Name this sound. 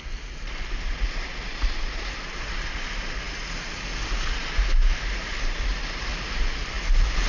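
river rapid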